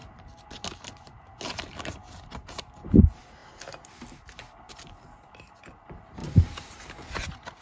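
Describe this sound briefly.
Stiff, glossy Panini Mosaic trading cards being shuffled through by hand, sliding and flicking against one another in quick irregular clicks and rustles, with a couple of dull knocks.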